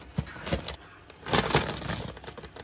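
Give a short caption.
Frilled lizard biting and chewing an insect taken from feeding tweezers.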